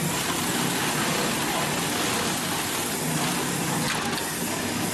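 Hightex 204-370-DP post-bed double-needle, triple-feed walking-foot sewing machine running steadily while stitching heavy leather, over an even mechanical hiss.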